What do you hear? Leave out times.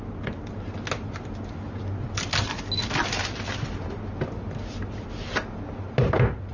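Plastic shrink-wrap on a cardboard phone box being cut with a knife and peeled off.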